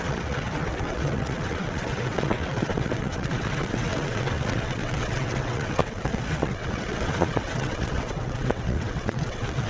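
Heavy rain pattering on a car's roof and windshield, heard from inside the cabin as a steady rushing hiss with scattered sharp ticks of drops, over the low hum of the car's engine running.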